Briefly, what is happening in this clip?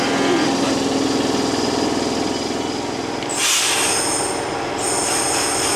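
Class 323 electric multiple unit moving through the station, its traction equipment whining in steady tones over wheel and rail noise.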